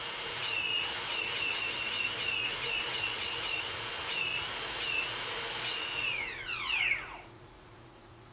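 KDE Direct XF multirotor brushless motor, with no propeller fitted, spinning up on radio throttle. Its high-pitched electric whine rises at the start, holds for about six seconds with small wobbles in speed as the throttle is worked, then winds down and stops about seven and a half seconds in. The motor spinning shows that the isolated ESC has armed and is driving the motor.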